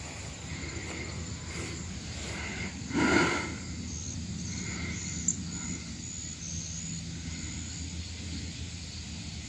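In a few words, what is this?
outdoor ambience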